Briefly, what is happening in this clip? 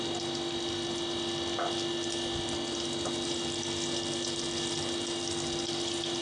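Chicken frying in hot oil in a pan, a steady sizzle under a constant low hum, with a few light clicks from hands handling chicken in flour and egg.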